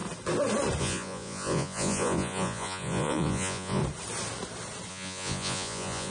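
Puffer jacket fabric rustling as the jacket is pulled on and the hood drawn up. Several short, low, voice-like sounds come through in the first half.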